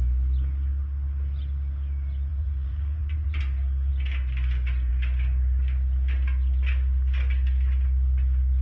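Birds chirping in a quick, irregular run of short high notes, starting about three seconds in, over a steady low rumble.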